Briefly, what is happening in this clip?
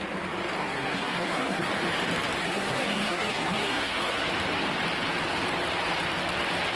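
Model train running past close by: a steady rushing rumble of the wheels on the track, building up as it nears.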